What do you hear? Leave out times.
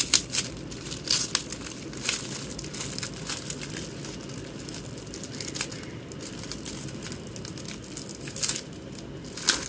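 Clear plastic wrapping around CD jewel cases crinkling and tearing in irregular bursts as it is cut and pulled off, over a steady low background hum.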